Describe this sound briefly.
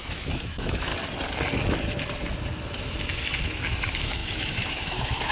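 Mountain bike descending a rough, loose dirt and gravel trail: a constant low rumble of wind buffeting the microphone and tyres running over the ground, with frequent small clicks and knocks as the bike rattles over stones and bumps.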